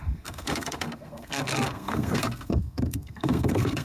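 Irregular knocks, clunks and scrapes of gear and the landing net being handled against a fibreglass boat hull, several sharp bumps in a few seconds.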